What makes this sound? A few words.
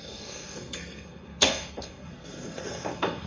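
cutlery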